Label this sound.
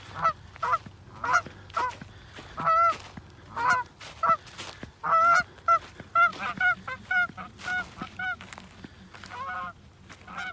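goose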